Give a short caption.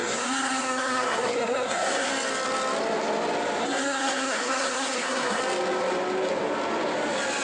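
Ferrari 458 Challenge race cars' naturally aspirated V8 engines at high revs on track, the engine note rising again and again as the cars accelerate through the gears.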